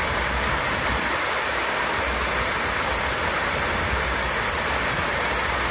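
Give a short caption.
Waterfall rushing and splashing steadily, with a deep rumble swelling now and then underneath.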